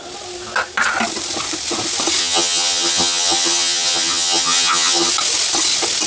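Grated cauliflower sizzling in a hot pan as a spoon stirs it, with sharp knocks of the spoon against the pan about a second in and again near the end. The sizzling stops a second before the end.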